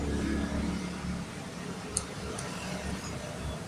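A low, steady rumble, heaviest in the first second or so, with a short sharp click about halfway through.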